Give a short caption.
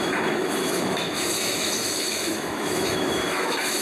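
Running water splashing steadily.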